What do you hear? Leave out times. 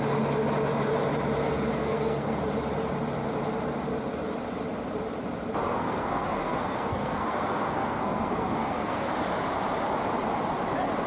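Diesel engine of a chrome-decorated dump truck driving past amid road traffic.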